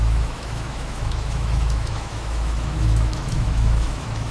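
Steady rain falling, with fine scattered drop ticks, over a low rumble that swells and fades every second or so.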